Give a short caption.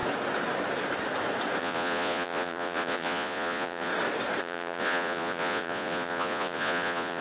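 Steady rush of water from the boat's spray jets and wake along the hull of a moving fishing boat, with scattered faint clicks and knocks.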